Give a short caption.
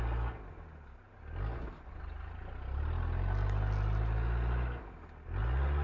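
Off-road 4x4's engine revving in repeated bursts under load as the vehicle climbs a steep rock section, the pitch rising and falling and dropping back briefly several times.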